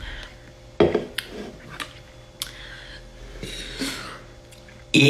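Gulping and small clicks as a woman drinks Coke from a can. Near the end she lets out a loud burp and speaks words through it.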